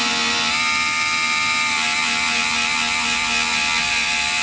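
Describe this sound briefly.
Small handheld rotary tool's electric motor whirring steadily as its felt polishing wheel buffs scratches out of a gold grill. Its pitch shifts now and then as the wheel is pressed on and eased off.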